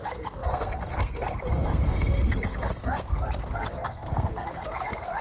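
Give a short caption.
A flock of birds at a feeding spot chattering softly, with many short overlapping calls going on continuously.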